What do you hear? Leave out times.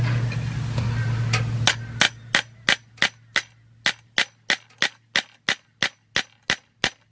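A spring-loaded automatic centre punch snapping repeatedly against an aluminium awning pole.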